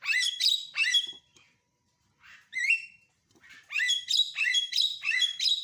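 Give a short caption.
Javan myna (jalak kebo) singing in loud bursts of rapid harsh chirps and whistles.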